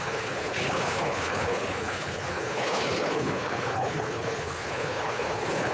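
Radio-controlled touring cars racing on a carpet track in a sports hall: a steady noise of motors and tyres with a faint high whine rising in pitch before the middle and a short, sudden louder burst about three seconds in.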